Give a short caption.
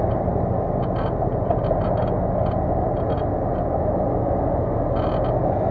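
MAN 26.403 truck's diesel engine running steadily as the truck reverses slowly over dirt, with light crackles from the ground under the tyres.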